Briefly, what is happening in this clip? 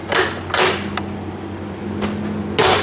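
RV entry door being pushed shut and opened again, its lock latch catching against the striker with sharp bangs, four in all plus a lighter click. The door latch has been filed down so that it closes against a thick rubber seal, and this is the test of whether it now latches without slamming.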